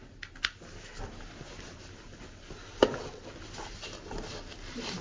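A few light clicks and knocks, with one sharp, louder knock about two and a half seconds in.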